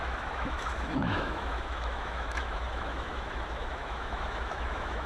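River water rushing steadily, with one brief louder sound about a second in.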